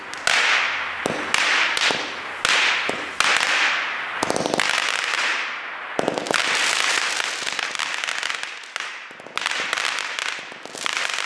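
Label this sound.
fireworks cake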